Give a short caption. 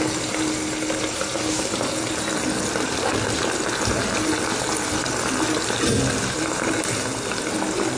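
Sausages and frankfurters frying in a pan: a steady sizzle, with a few brief knocks.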